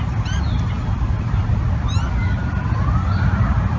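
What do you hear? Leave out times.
Outdoor ambience.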